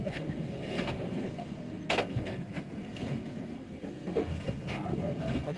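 Submarine volcanic eruption heard from a boat: a continuous low rumble broken by sharp explosive cracks, the strongest about one and a half seconds in.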